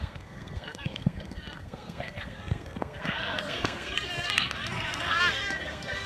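Several young players shouting calls to one another across the football pitch, their voices overlapping and growing louder from about two and a half seconds in, over scattered low thuds of play on the turf.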